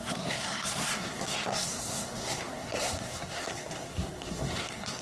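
Pages of a large glossy art book being handled and turned: paper rustling and swishing, with a sharp paper snap a little under one and a half seconds in.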